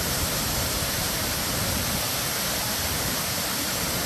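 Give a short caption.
Nugget Falls, a large waterfall of glacial meltwater, rushing steadily and loudly down rocky tiers.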